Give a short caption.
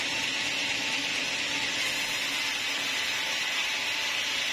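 Band sawmill's blade running and cutting a slab from a large log: a steady, loud high-pitched sawing whine and hiss.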